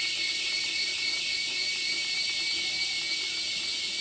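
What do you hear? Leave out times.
Steady, high-pitched chorus of insects: a continuous trill with a few constant tones in it.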